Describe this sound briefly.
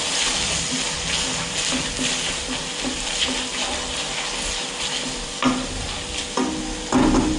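A stir-fry sizzling in a wok as it is stirred, with several loud scrapes and knocks of a utensil against the wok.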